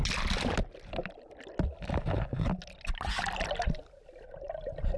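Water splashing and sloshing, with repeated knocks and rubbing on the housing of an action camera being jostled about on a river inner tube. It goes quieter for a moment about four seconds in.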